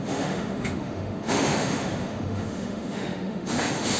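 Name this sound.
laser cutter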